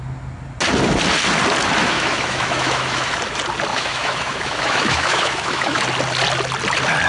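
Pool water splashing and churning as a person swims hard through it, starting abruptly about half a second in.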